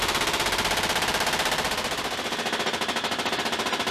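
A helicopter door gunner's heavy machine gun firing a sustained automatic burst: a rapid, even stream of shots with no break.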